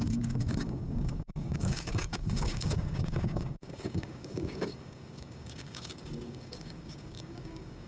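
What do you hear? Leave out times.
Sheet of printer paper being folded and creased by hand, with crisp crinkles and clicks of the paper.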